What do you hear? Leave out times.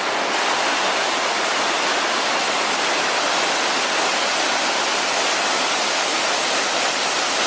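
Waterfall cascading down rock ledges and rushing through channels between boulders: a steady, unbroken rush of water, bright with little low rumble.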